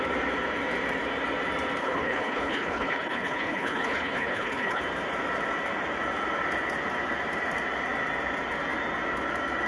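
O-gauge model autorack train rolling steadily along the layout's track, a continuous rolling rumble of wheels on rail with a steady whine running through it.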